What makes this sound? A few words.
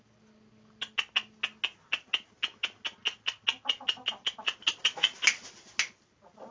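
rooster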